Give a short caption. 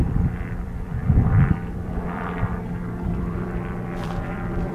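A steady engine drone made of several even, unchanging tones.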